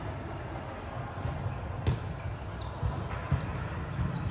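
Volleyballs being struck and bouncing on a hard gym floor: several sharp smacks a half-second to a second apart, echoing in a large hall. Short high squeaks and a steady background murmur of players run underneath.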